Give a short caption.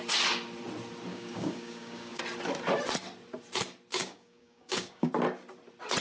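Pneumatic brad nailer firing a series of sharp clacks as wood strips are nailed to a table frame's rails, mixed with knocks of the strips being handled.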